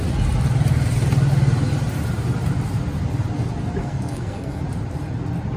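Low engine rumble of passing road traffic, swelling about one and a half seconds in and then fading.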